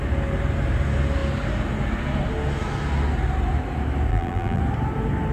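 Steady low rumble of background noise, with faint steady tones above it and a brief higher tone about five and a half seconds in.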